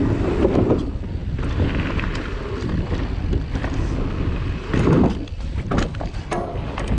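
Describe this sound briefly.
Wind rushing over the action-camera microphone as a YT Capra Uncaged 9 mountain bike runs fast downhill, its tyres rolling over a dirt trail with the bike rattling and knocking over bumps.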